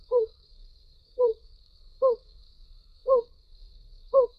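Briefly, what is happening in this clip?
An owl hooting.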